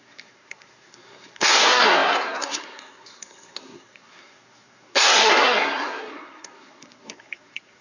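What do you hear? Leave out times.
Gunshots echoing in an indoor shooting range.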